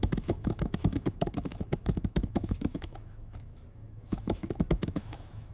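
Typing on a computer keyboard: quick runs of keystrokes, a pause of about a second a little past halfway, then a few more keystrokes.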